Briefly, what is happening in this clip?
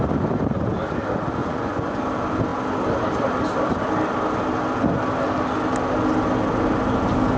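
A river cruise boat's engine running steadily under way, a constant drone heard from inside the cabin.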